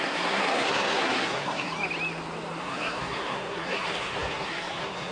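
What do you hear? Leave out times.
Small sea waves washing up on a sandy shingle shore.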